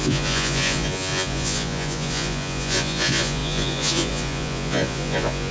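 A few faint, scattered metal clicks and taps as pliers are fitted and worked on the small screw spigot of an air rifle's steel bolt-action assembly. The loudest click comes about three seconds in.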